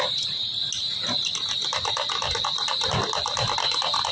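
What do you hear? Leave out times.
Small hand tools working metal: rapid fine clicking and scraping in stretches, with a few sharper clicks, over a steady high-pitched whine.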